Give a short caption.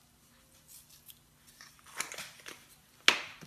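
Salt dispensed from a wooden salt container over a bowl of flour coating: a few short crunchy, gritty bursts.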